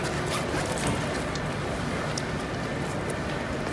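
Steady outdoor city background noise, with indistinct chatter from people walking nearby.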